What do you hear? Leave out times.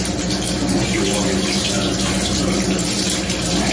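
Water running steadily into the tub of a Panasonic NA-F140B6 top-loading washing machine as it fills during its tub-cleaning cycle.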